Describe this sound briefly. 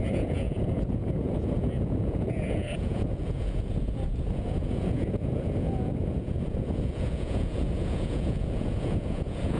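Wind rushing over the camera's microphone in flight under a tandem paraglider: a steady, loud low rumble that does not let up.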